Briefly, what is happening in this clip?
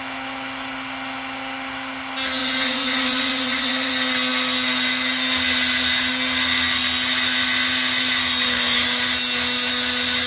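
Dremel rotary tool with a cutoff wheel, its motor whining steadily.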